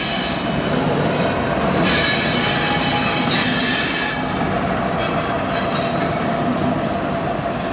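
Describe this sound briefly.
Freight train hopper cars rolling past, their wheels squealing in a high pitch that comes and goes over the steady rumble of the cars.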